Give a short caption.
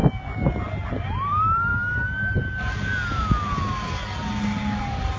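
Fire-rescue truck siren wailing slowly.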